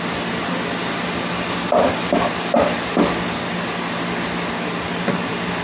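Wooden spatula stirring ground chicken in a nonstick saucepan, with four quick knocks of the spatula against the pan about two to three seconds in and one lighter knock later, over a steady hum.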